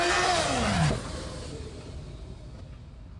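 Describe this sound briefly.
Unprocessed recording of a car driving past, before any time-stretching. The engine note climbs as the car accelerates toward the microphone.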